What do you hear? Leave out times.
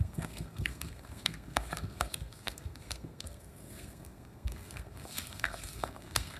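Silicone spatula mashing and scraping soft cream cheese mixed with granulated sugar against a glass mixing bowl: irregular, gritty squishing and scraping strokes.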